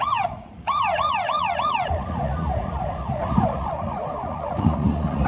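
Police motorcycle siren yelping: a short burst, then rapid rising-and-falling wails about three a second, growing fainter after a couple of seconds, over low street noise.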